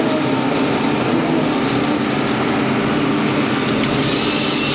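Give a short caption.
Excavator-mounted log processor running hard, heard from inside its cab: a steady engine and hydraulic drone with a whine that shifts in pitch as the processor head works the logs.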